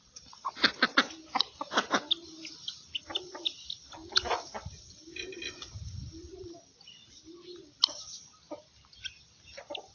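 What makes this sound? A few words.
chicken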